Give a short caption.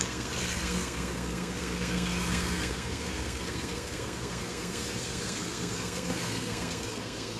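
Spinach and meat curry sizzling and simmering in a nonstick frying pan as a wooden spatula stirs and scrapes through it, with a few sharp taps of the spatula against the pan.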